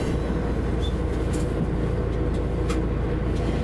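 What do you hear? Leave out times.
Setra S 315 UL bus engine.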